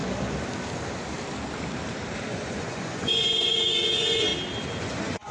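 Steady street and traffic noise on wet roads. A vehicle horn sounds once, a single held tone lasting about a second, just past the middle.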